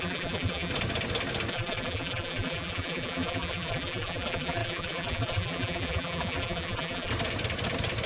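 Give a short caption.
1999 GMC Sierra's 5.3-litre V8 idling with its valve cover off, the exposed valvetrain giving a rapid, even ticking with a few louder clicks. It is the tick of a dead lifter that cleaning has not cured, on an engine with poor oil pressure.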